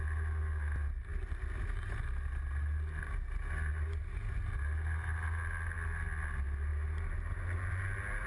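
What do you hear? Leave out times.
Rotax 125 Max single-cylinder two-stroke kart engine at racing pace, revving up on the straights and dropping in pitch into the corners, over and over.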